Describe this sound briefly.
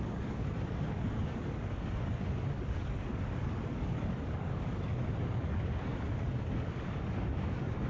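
Steady rush of wind on the microphone of a Kawasaki Ninja 400 riding at road speed, with engine and tyre noise underneath. It is an even, unbroken noise, heaviest in the low end.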